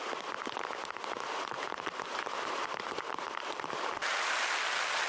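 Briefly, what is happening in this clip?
Fairly heavy rain falling.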